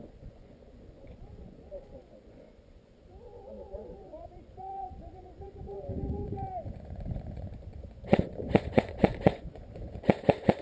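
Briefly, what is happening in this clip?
Footsteps crunching on a gravel trail, with faint distant voices.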